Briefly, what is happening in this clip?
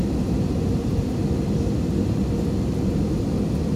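Steady jet airliner cabin noise at a window seat: the low rumble of engines and airflow with a steady hum running through it, during the approach to landing.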